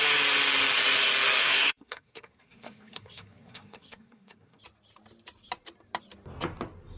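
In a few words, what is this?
power tool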